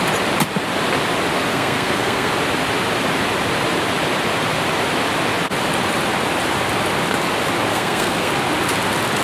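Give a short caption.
Steady rushing of a mountain valley stream.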